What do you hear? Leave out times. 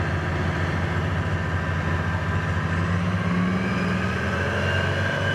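Type 74 tank's air-cooled V10 diesel running under load as the tank drives and turns, its note rising and falling as the revs change. A higher whine glides up and down in pitch over it.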